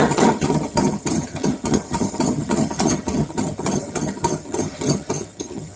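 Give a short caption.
A small screwdriver working a tiny screw out of a metal glass-shelf bracket.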